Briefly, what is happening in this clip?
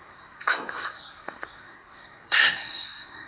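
Hammer blows on steel in a metal workshop: three sharp, separate metallic strikes.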